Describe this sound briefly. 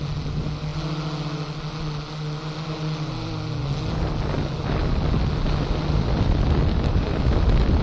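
Strong wind buffeting the microphone.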